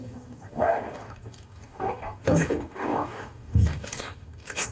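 Bath water splashing and being poured from a plastic cup in a shallow bathtub, in several short separate bursts.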